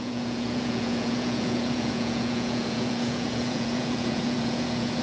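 Grow-tent fans running: a steady whooshing whir with one unchanging humming tone underneath.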